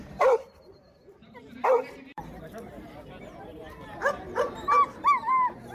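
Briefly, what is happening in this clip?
Dogs barking.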